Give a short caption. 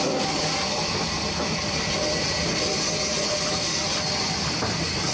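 Sawmill band saw and its belt drive running.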